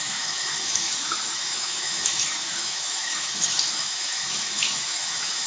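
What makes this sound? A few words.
water tap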